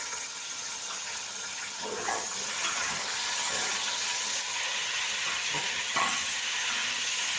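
Onions and tomatoes frying in hot oil in a metal pot, with a steady sizzle as a metal spoon stirs them. The onions are already fried golden and the tomatoes have just gone in.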